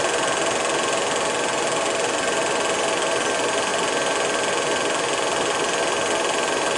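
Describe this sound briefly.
Steady, unchanging hiss with a few faint steady hum tones and no distinct events: the background noise of an old film transfer.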